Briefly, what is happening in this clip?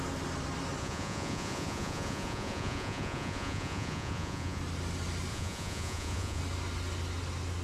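A combine harvester unloading grain through its auger into a steel trailer, with heavy engines running. It is a steady low engine hum under an even hiss of pouring grain.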